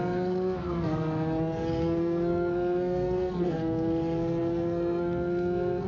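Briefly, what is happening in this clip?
Tuned Kawasaki Ninja RR 150 two-stroke single-cylinder engine accelerating hard under full throttle.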